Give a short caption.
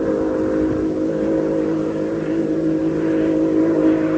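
Inboard racing hydroplane's engine held at high revs on a speed run, a steady pitch that grows gradually louder.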